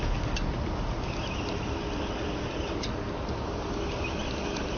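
Steady rushing wind noise on the microphone outdoors, with a few faint clicks.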